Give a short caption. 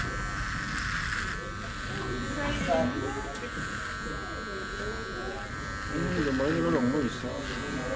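Cordless electric hair clipper buzzing steadily as it trims a beard along the jaw, upper lip and neck, its tone brightening now and then as the blades press into the stubble. Voices chatter underneath.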